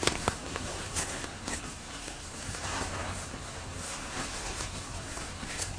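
Fingers picking and peeling shed cat hair off a rubber-nubbed mesh grooming glove: faint, irregular rustling with soft scattered clicks.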